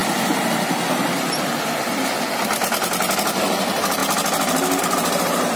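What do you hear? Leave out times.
Tractor diesel engine running steadily under load with a dense, fast rattle, as the tractor drags an implement to churn wet clay in a flooded pit.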